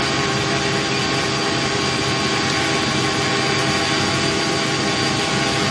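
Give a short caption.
Multirotor drone's brushless motors (930 kV) spinning 1045 propellers in a hover: a steady hum of several held tones over a hiss.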